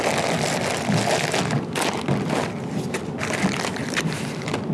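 Plastic packaging bags crinkling and rustling as they are handled, with irregular sharp crackles.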